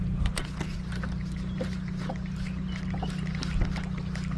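Light clicks and taps of a baitcasting rod and reel being worked from a kayak over a steady low hum, with one sharp click about half a second in.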